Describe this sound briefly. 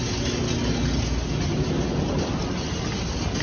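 Steady low rumble of a shopping cart rolling across a supermarket floor, over the hum of refrigerated display cases.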